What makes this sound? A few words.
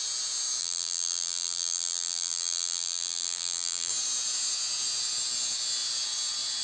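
angle grinder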